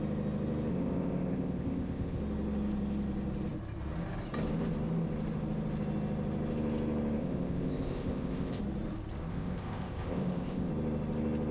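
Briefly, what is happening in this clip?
A Peterbilt 379's CAT C15 inline-six diesel engine being taken down through the gears by floating, without the clutch.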